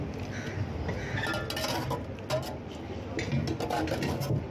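Steel ladle and spoon clinking against steel pots and containers while dal and chutney are served onto a paper plate: a cluster of sharp clinks about one and a half seconds in, and another run of them near the end.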